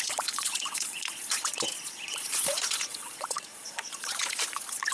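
Water splashing and dripping as a mesh keep net full of caught tilapia is moved in the shallow canal water: irregular small splashes and drips.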